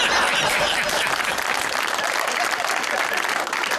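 Studio audience applauding: many hands clapping at once, with a few voices mixed in.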